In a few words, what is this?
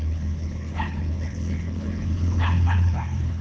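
dog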